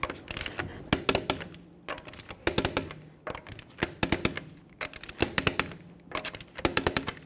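Torque wrench ratcheting as the wheel's lug nuts are torqued in turn. The clicking comes in about five short bursts of rapid clicks with brief pauses between.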